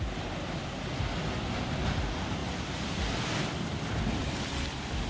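Ocean surf surging into a narrow channel in the lava-rock ledge, churning and splashing, with the heaviest wash about three seconds in. Wind buffets the microphone.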